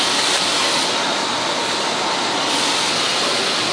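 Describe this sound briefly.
Steady factory-floor machinery noise: a continuous, even hiss and rumble with a faint high whine and the odd small click.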